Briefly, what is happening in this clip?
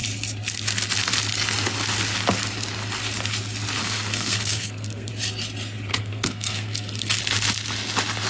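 Hands squeezing and crushing a heart-shaped block of pressed powder in loose powder: continuous soft crunching and crumbling, broken by occasional sharp cracks as the block splits into chunks. A steady low hum runs underneath.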